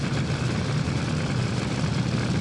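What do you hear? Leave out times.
Injected nitro-burning A/Fuel dragster engines idling at the starting line: a steady low rumble with no revving.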